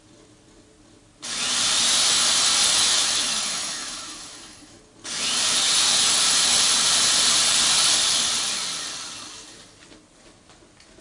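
Electric drill switched on and off twice through a remote-controlled relay: it starts abruptly about a second in, runs steadily, then winds down when the power is cut. It starts again about four and a half seconds in and winds down once more.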